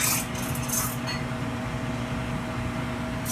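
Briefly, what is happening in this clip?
Commercial espresso machine's pump humming steadily while a shot is pulled.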